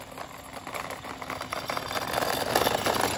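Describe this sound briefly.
Razor Power Core E95 electric scooter rolling on rough asphalt.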